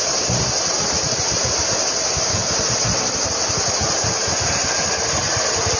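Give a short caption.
Cicadas singing in the trees.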